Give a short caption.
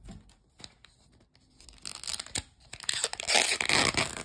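Printed plastic wrapper being torn and peeled in strips off a Zuru Mini Brands capsule ball, in several tearing passages with crinkling and crackling in between.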